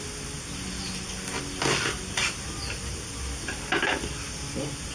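Pocket knife clicking and scraping on a thin aluminium beer can as its top is cut away, with a few short metallic knocks as the can is handled; the loudest comes about four seconds in.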